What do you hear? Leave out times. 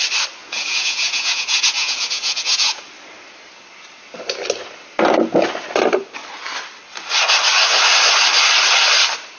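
Charcoal scrubbed and scribbled across rough handmade paper in runs of quick back-and-forth strokes with short pauses between them.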